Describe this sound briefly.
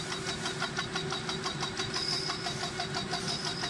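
A Borghi brush tufting machine at work, punching tufts of filament into a round floor-scrubber brush block. It makes a fast, even run of mechanical strokes over a steady machine whine.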